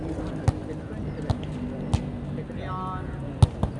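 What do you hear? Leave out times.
A volleyball being struck during play: a string of sharp, separate smacks of hands and arms on the ball, some louder than others, with players' voices in between.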